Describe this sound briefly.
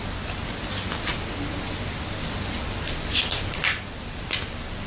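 Paper leaflets and a small cardboard box being handled.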